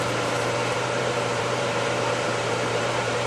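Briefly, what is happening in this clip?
A steady mechanical hum, with a few small sharp clicks as metal retainer clips are worked onto fuel injectors seated in a fuel rail.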